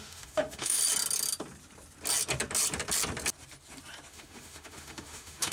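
Socket ratchet clicking in short bursts as it backs out a 10 mm seat belt anchor bolt, busiest in the first half.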